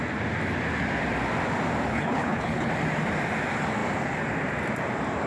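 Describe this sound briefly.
Strong wind blowing over the microphone, a steady, loud rushing noise.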